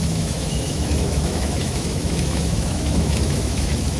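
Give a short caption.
Freezing rain falling steadily on pavement and patio furniture: a dense, even pattering of drops over a steady low rumble.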